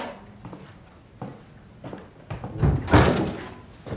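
Wooden office door opening with a click, then shut with a heavy thud about three seconds in, the loudest sound.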